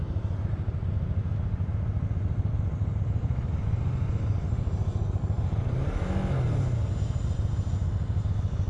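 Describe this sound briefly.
Motorcycle running on the road, its engine rumble mixed with steady wind noise.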